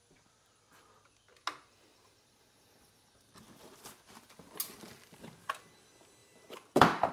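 Handling noises: a few scattered clicks, rustling with sharp ticks in the middle, and one heavy thump about seven seconds in.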